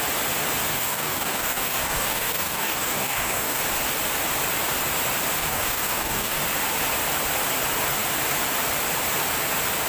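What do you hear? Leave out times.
Steady rush of a shallow stream flowing over rocks, an even hiss of water that does not change.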